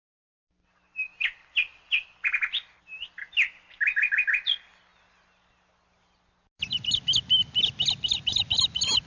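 Parrots chirping: a run of short, sharp chirps for a few seconds, then after a pause a faster, busier string of higher chirps over a low rumble.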